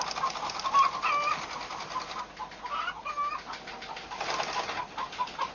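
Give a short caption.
Hen clucking amid a rapid run of short chick cheeps.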